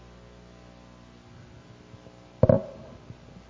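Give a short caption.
Steady electrical mains hum.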